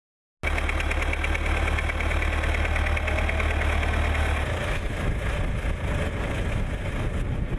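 Diesel engine of a tractor-based backhoe loader running, starting after about half a second of silence; a little past halfway the steady low hum gives way to a rougher engine sound.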